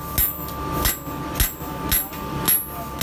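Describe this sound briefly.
Hand hammer striking a steel knife blade on an anvil during forging.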